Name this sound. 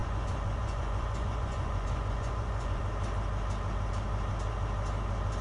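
train engine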